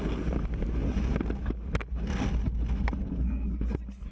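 Wind rushing and buffeting over a GoPro's microphone as a static-line paratrooper falls away from a C-17, with a heavy low rumble and a few sharp snaps. The rush drops off near the end.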